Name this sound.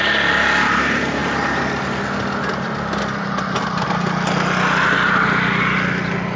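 vehicle engine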